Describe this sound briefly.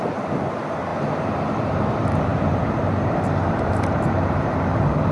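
Boeing 737 MAX 8's CFM LEAP-1B turbofans on landing approach: a steady distant jet rumble.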